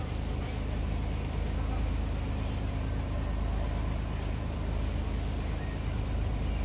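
Motorboat engine running steadily at speed, with the rushing wash of its wake churning behind the stern.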